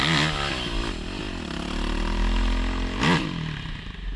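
Dirt bike engine heard from the rider's own bike as it rides a trail, the revs rising and falling several times as the throttle is worked through turns. Two louder bursts of noise come near the start and about three seconds in.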